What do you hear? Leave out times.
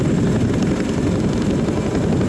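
Royal Air Force Chinook tandem-rotor helicopter departing, its rotors and twin turboshaft engines running loud and steady as it lifts off and climbs away overhead. Faint high whining tones sit above the deep rotor noise.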